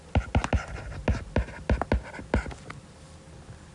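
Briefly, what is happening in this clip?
Stylus writing on a tablet's glass screen: clusters of sharp plastic-tip taps with faint scraping as each handwritten symbol is drawn, with short pauses between groups.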